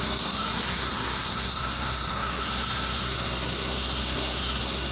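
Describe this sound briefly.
Heavy machinery at a railway work site: an engine running steadily, under a constant noisy din.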